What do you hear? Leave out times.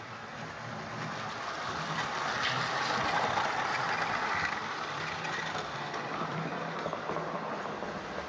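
Model train running along the track, its motor and wheels making a steady rumble with small clicks.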